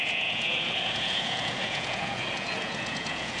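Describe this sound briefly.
Large-scale model steam locomotive's sound system blowing a long steam whistle as it passes.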